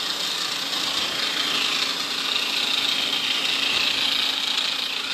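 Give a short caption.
Heavy rain falling on a corrugated metal roof and wet concrete: a steady, dense hiss, with a faint low hum underneath.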